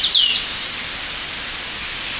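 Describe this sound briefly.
Many birds chirping and singing in short, quick calls and trills, scattered throughout over a steady faint outdoor hiss.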